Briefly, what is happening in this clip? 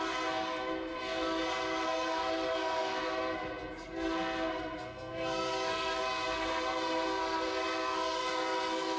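Approaching diesel locomotive sounding its multi-chime air horn, a chord of several tones, in the grade-crossing pattern.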